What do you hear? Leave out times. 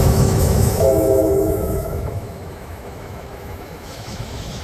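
New Jersey Transit double-deck commuter train passing close by, wheels rumbling and clattering over the rails.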